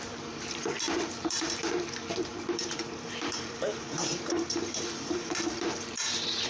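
Spatula stirring chicken pieces in a nonstick pan, with irregular scrapes and knocks against the pan, over a steady low hum.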